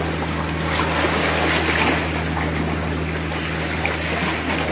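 Sea water washing and lapping against shoreline rocks, under a steady low drone of a boat engine running offshore.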